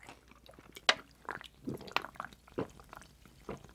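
A person gulping a soft drink from a can close to the microphone: a run of wet swallowing gulps, roughly one every half second.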